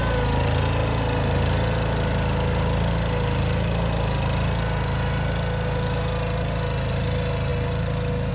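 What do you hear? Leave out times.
Ventrac compact tractor with a front mower deck running, its engine and spinning blades cutting through tall dry grass.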